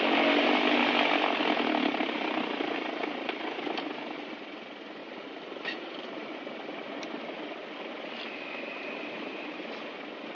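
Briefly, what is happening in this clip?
A Piper Aztec's twin piston engines heard from inside the cabin, running at high run-up power with the pitch wavering slowly.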